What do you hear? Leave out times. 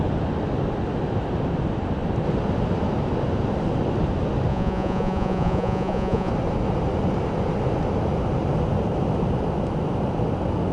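Ocean surf making a steady, continuous roar, with no single wave crash standing out.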